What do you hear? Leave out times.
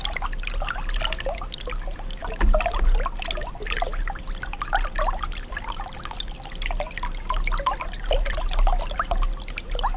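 Running water trickling and bubbling steadily: a constant stream of small, irregular bubbling sounds over a low rumble.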